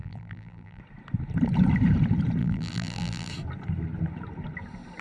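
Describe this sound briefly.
Scuba diver breathing through a regulator underwater: a low bubbling rumble of exhaled bubbles.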